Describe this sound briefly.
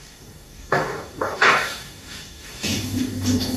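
China plates and a metal spoon being handled.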